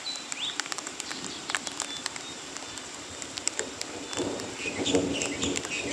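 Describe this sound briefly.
Light rain pattering in scattered drops, with a few birds chirping now and then.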